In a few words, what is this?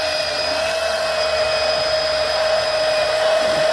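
transfer pump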